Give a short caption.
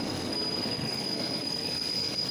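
State Railway of Thailand passenger train rolling past the platform.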